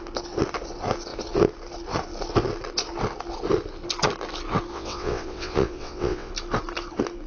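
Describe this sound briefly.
Crunching of soft, fluffy ice as it is squeezed by hand and bitten and chewed, many small crunches in quick succession.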